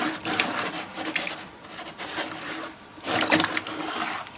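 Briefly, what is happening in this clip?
A hand working fire clay slip in a plastic bucket, breaking up lumps of clay in a thin, soupy mix: irregular wet sloshing with many small clicks and knocks.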